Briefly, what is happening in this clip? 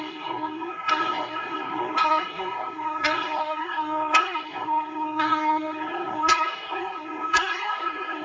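The largest bell of a three-bell E-flat peal, cast by G. B. De Poli in 1922, swung in the Friulian style.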